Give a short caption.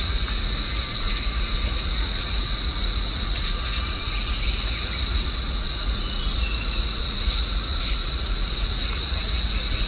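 Insects droning in one steady high tone, with short bird chirps scattered over it and a steady low wind rumble underneath.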